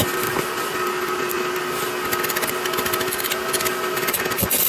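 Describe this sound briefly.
Stick (manual arc) welding of steel angle onto a steel ground rod.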